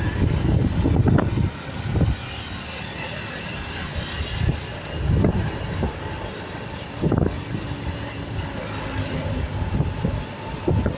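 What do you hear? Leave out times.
Several small commuter motorcycles running at speed on a highway, heard from a moving bike, with wind buffeting the microphone in irregular gusts.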